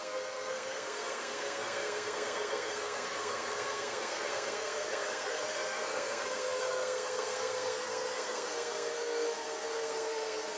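Union BFT125/5 horizontal boring machine running, with its table traversing on power feed: a steady whirring hum with a whine that slowly falls in pitch near the end.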